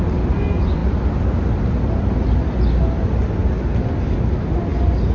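City street ambience: a steady low rumble of traffic, with a few faint high chirps now and then.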